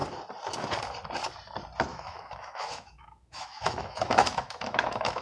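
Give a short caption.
Cardboard toy box being handled and opened by hand: scattered clicks, taps and crinkly rustling of the packaging.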